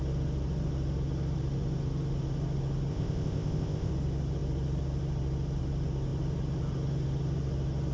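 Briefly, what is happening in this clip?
Helicopter in flight, heard from on board: the rotor and engine make a loud, steady low drone.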